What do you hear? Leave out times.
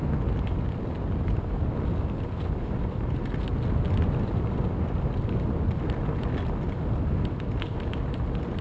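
Bicycle tyres rolling over a dirt trail covered in dry fallen leaves.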